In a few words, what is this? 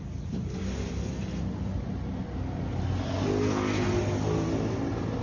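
vehicle engine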